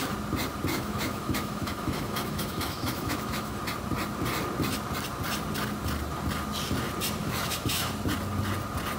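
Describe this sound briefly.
Paintbrush bristles scrubbing black fabric paint into stretched cotton cloth: faint, repeated scratchy strokes, with a few sharper taps, over a steady low hum.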